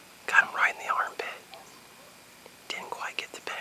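A man whispering to the camera in two short stretches, the second running on past the end.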